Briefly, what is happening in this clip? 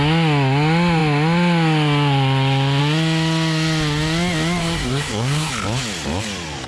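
Two-stroke chainsaw cutting through a tree trunk at full throttle, its engine note dipping and recovering as the chain bites.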